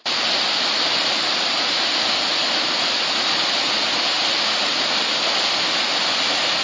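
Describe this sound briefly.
Waterfall pouring down rock ledges into a pool, a steady rush of falling water.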